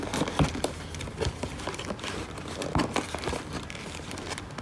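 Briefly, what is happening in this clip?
A paperboard takeaway box being handled, turned over and opened by hand: rubbing and crinkling of card and paper, with scattered sharp taps and knocks.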